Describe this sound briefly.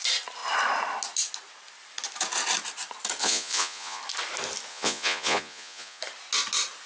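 Snap-off utility knife blade slitting and scraping through plastic shrink-wrap on a cardboard box: an irregular run of short sharp scrapes and clicks.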